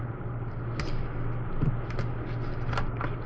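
Scattered sharp clicks and crackles of letter stickers being peeled from their sheet and the sheet being handled, more of them near the end. A steady low hum runs underneath.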